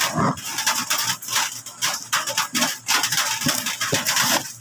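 Crinkling and rustling of a plastic-wrapped parcel being handled, an irregular run of crackles.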